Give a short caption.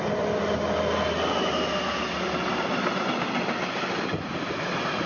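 A train running past at close range.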